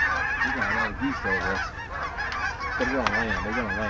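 A large flock of geese calling as it circles low overhead, a constant chatter of many overlapping honks and yelps, with lower, wavering calls standing out twice. A single sharp click comes near the end.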